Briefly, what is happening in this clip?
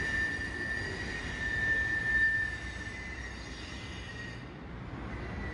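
Freight train's steel wheels squealing as tank cars roll slowly over a girder bridge.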